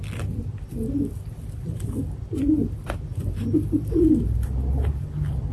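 Feral pigeon giving a series of low, soft coos, with faint clicks from handling.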